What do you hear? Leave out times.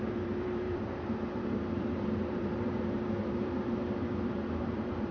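DPF test-table blower starting up.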